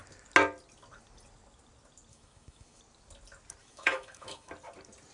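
Petrol dripping and trickling from a disconnected fuel filter and pipe back into a motorcycle's fuel tank through the filler opening. Two short vocal-like sounds stand out, one near the start and one about three and a half seconds in.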